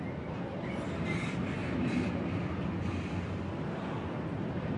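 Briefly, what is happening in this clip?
Long Ferrosur Roca freight train of container flat wagons rolling past over a level crossing: a steady rumble of steel wheels on rail.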